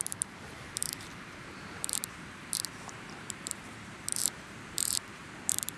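Wood fire crackling around and on a cast-iron Dutch oven: irregular short, sharp snaps and pops, over a faint steady background hiss.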